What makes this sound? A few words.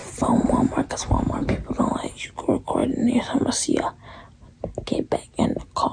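whispering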